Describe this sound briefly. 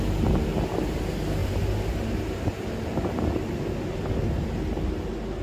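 Steady low hum of a motor vehicle engine running, with a continuous rumble of street noise underneath.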